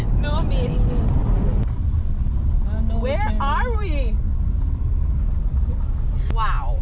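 Steady low rumble of road and engine noise heard inside a moving car's cabin, with brief bits of voice now and then.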